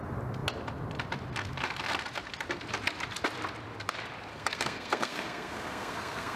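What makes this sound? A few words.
branch breaking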